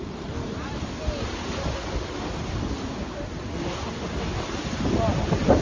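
Wind buffeting the microphone on the open deck of a moving cruise boat, a steady low rumble with a rush of water beneath it, growing louder about five seconds in. Faint voices of passengers come through now and then.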